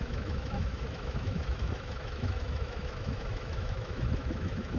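River ferry's engine running steadily, a low rumble with a faint steady hum.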